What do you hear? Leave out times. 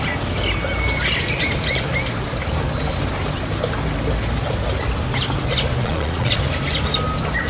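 Birds chirping on and off over a steady low background rumble.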